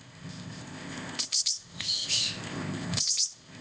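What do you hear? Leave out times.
Young peach-faced lovebirds and a parrotlet chirping.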